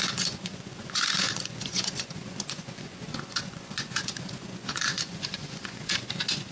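A Snail adhesive tape runner pressed and drawn across cardstock: two short scratchy strokes near the start, then scattered small clicks and taps of the dispenser and paper being handled.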